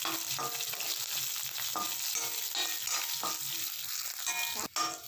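Oil sizzling in a metal kadai as garlic, green chillies and curry leaves fry with mustard seeds and dal, with a metal spoon scraping and clicking against the pan as it stirs.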